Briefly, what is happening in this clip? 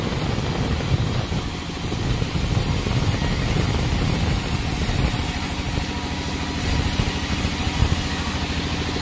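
Sawmill band saw running as a log is fed through it.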